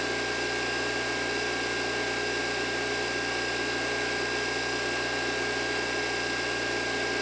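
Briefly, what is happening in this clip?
Electric water motor pump running steadily, a continuous motor whir with a steady high-pitched whine over it and no change in speed.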